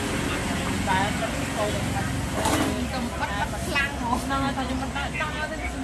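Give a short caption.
Several people talking at a meal table, most likely in Khmer, over a steady low rumble of road traffic.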